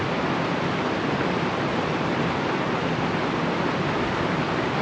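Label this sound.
river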